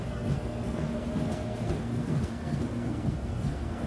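CPTM electric multiple-unit commuter train running past close alongside the platform: a steady low rumble of steel wheels on rail, with scattered sharp clicks over the rail joints and a faint hum from the train's motors during the first couple of seconds.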